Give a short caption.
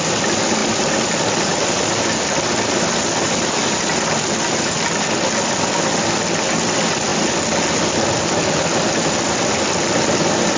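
Heavy rain falling steadily, a dense, even hiss of rain.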